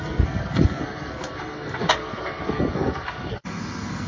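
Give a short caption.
JCB Fastrac tractor's diesel engine running in three clips, each cut off suddenly. First it runs steadily close by, with a few sharp knocks.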